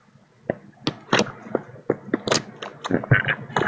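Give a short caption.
Plastic shrink-wrap on a sealed box of trading cards being slit with a blade and torn off: a run of sharp snaps and clicks.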